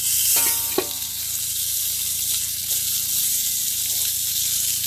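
Whole tilapia sizzling as they grill on a stove-top grill plate. A brief scrape ends in a sharp click about a second in.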